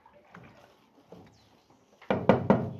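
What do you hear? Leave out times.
Wooden spoon stirring a thick stew in an aluminium pot.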